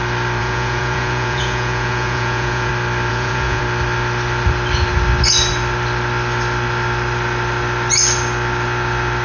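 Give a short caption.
Steady motor hum, as from a large aquarium's water pump, made of several fixed tones. About four short, high bird chirps sound over it.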